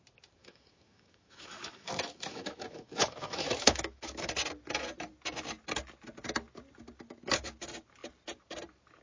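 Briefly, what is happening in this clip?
Aluminium foil holding cornstarch chunks being crinkled and squeezed close to the microphone.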